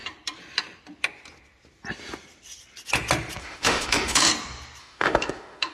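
Hammer tapping a screwdriver into the black plastic spacer in the steering rack housing, metal striking metal in irregular sharp taps, several in quick succession in the middle: the spacer being broken loose at its three indents so it can be pried out.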